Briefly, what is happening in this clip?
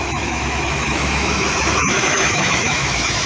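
SA139 diesel multiple unit pulling out past the platform: a steady low engine hum with a hiss of air and wheels, growing louder as the unit draws level and passes.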